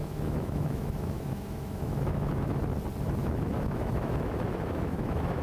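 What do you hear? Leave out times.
Quadcopter drone's motors and propellers buzzing steadily, with heavy wind buffeting the onboard microphone.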